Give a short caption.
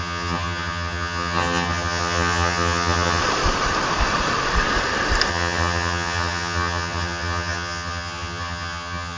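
Sea waves washing and foaming over shoreline rocks, a steady rush.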